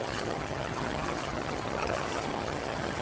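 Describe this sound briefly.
Shallow, fast mountain stream rushing steadily over stones, with splashing from bare feet wading through it.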